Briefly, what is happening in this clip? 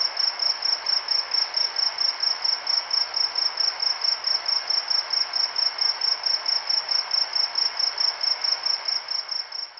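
Night insects chirping.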